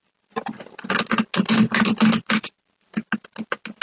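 Computer keyboard keys clicking in a quick run, followed by a few fainter clicks near the end: keystrokes copying the selected text and pasting it in several times.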